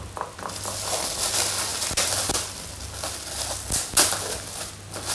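Plastic bubble-wrap bag crinkling and rustling as it is handled and opened, with a few sharp clicks, the loudest about three and a half seconds in.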